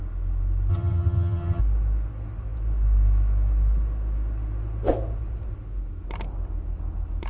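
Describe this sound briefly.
A steady low rumble.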